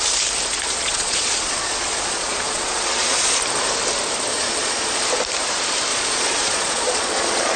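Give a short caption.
Steady high chirring of field insects such as crickets or grasshoppers.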